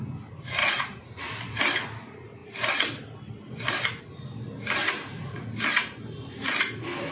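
Knife drawn repeatedly through a rolled sheet of mathri dough, scraping against the metal plate beneath, about one stroke a second as the sheet is cut into equal strips.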